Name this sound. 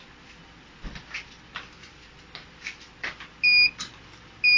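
spot welder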